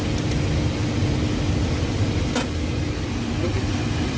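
Steady low rumble of a parked airliner's cockpit background noise, with a faint steady hum and a single sharp click about two and a half seconds in. The sound cuts off suddenly just before the end.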